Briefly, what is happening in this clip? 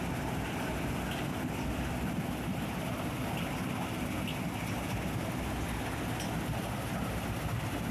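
Friends-840 combine harvester running at full speed, around 2300 rpm, on a test run.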